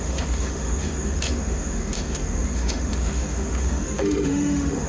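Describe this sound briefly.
A steady high-pitched insect chorus, with scattered soft clicks and rustles of plastic card-binder pages being handled and turned.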